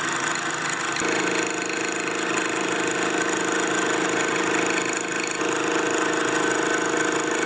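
Milling machine spindle running with a single-point fly cutter thread milling a metal rod turned in a chuck: a steady mechanical whir, joined about a second in by a steady hum.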